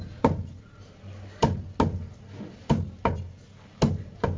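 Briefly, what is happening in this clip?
Cleaver chopping a whole Asian sea bass into steaks on a round wooden block.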